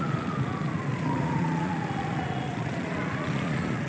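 A siren-like wail, one tone that falls slowly and steadily in pitch, over the steady hubbub of a busy street.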